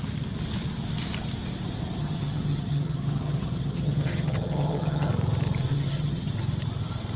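Dry leaf litter crackling lightly under a macaque's steps, over a steady low rumble that swells about four to six seconds in.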